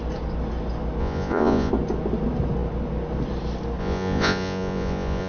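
A few sharp clicks and a soft knock over a steady low hum: one knock about a second in, a single sharp click a few seconds later, and a quick run of clicks near the end.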